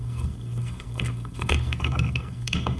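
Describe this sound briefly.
Needle-nose pliers clicking and scraping against the screw-type piston of a Mazda RX-7 rear brake caliper as the piston is turned to back it out of the bore. Small metal clicks and short scrapes come at irregular intervals.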